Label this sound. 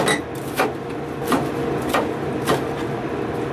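kitchen knife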